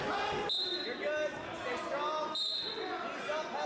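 Overlapping voices of coaches and spectators calling out in a large, echoing gym, with two short high-pitched whistle blasts, the first just under a second in and the second about two seconds later.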